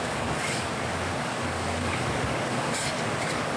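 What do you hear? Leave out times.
Heavy rain falling, a steady, unbroken rushing hiss, with a few faint clicks.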